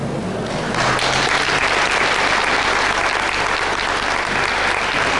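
Audience applauding. The clapping breaks out about half a second in, just after the demonstrators bow, and carries on as a steady patter of many hands.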